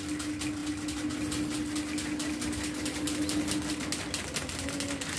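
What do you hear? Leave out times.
Small hanging electric fans with plastic blades running unbalanced and wobbling, giving sharp, irregular plastic clicks and clacks over a steady motor hum.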